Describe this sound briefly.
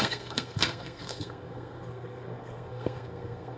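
Handling clicks and light clatter as a pair of tweezers is picked up from among small tools.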